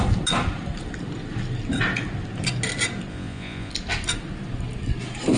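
Scattered light clinks and taps of dishes on a glass tabletop during a meal, with one sharp click about half a second in and a few softer taps after it.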